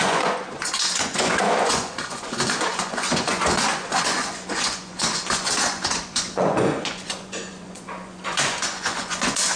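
Live blue crabs being handled and dropped into an aluminium can cooker pot: a run of irregular clicks, knocks and clatters of shells against the metal and against each other.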